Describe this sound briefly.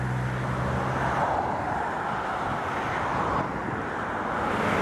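Street traffic: vehicles pass one after another, each swelling and fading, over a steady low engine hum.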